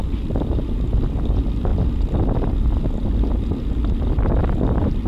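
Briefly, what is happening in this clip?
Wind buffeting the microphone of a bicycle-mounted camera on a moving road bike, in irregular gusts over a steady low rumble of tyre and road noise.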